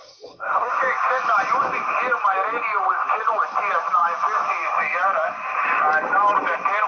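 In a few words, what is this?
radio transceiver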